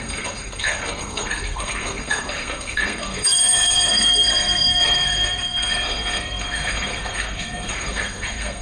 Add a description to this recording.
Mr. Wunderlich has quite a small shop with a lot of clocks, all ticking. Three o'clock is anounced several times. Binaural recording.